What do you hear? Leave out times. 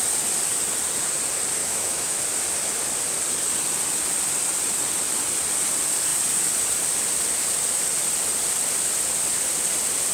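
Stream water rushing and splashing over a chain of small cascades between boulders, a steady, unbroken rush. A steady high-pitched hiss runs above it.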